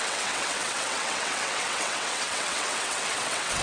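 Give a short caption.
Rain falling steadily onto flooded ground and plastic tarpaulins, an even hiss of rain.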